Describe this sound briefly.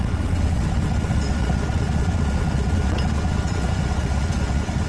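Tracked snowcat engine idling with a steady, low pulsing rumble.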